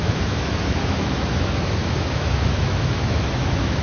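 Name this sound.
waterfall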